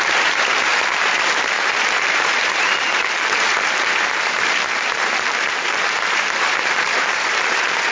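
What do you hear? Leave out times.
Audience applause.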